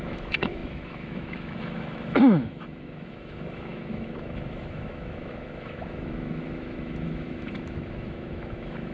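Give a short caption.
Boat engine running steadily, with wind on the microphone.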